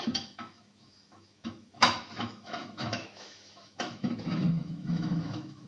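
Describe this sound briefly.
Steel tyre bar clanking, scraping and knocking against the steel wheel rim and post of a homemade manual tyre changer as the tyre bead is levered over the rim. There are several sharp metal knocks, with dragging and rattling between them.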